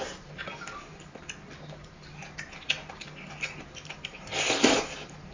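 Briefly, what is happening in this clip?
A man eating noodles in soup.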